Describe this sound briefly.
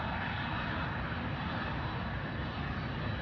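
Boeing 767-300 freighter's twin jet engines running on the runway: a steady noise with a thin, high whine over it.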